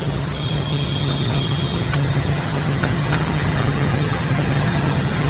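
Hands pressing and patting loose potting soil down in a plastic bucket, giving faint scattered crackles, to settle it and close air pockets. Under it runs a steady low background rumble.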